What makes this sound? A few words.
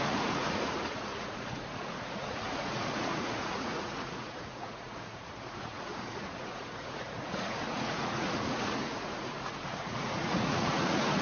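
ocean waves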